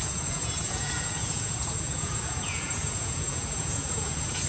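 Steady high-pitched drone of insects, over a low background rumble, with one short falling chirp about two and a half seconds in.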